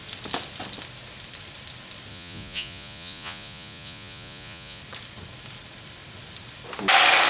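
Minced garlic frying gently in olive oil in a nonstick skillet, with light clicks of a utensil stirring against the pan. About seven seconds in, canned diced tomatoes are tipped into the hot oil and set off a loud, steady sizzle.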